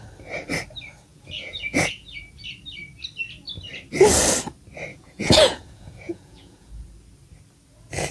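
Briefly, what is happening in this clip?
A child crying in sobs with gasping breaths.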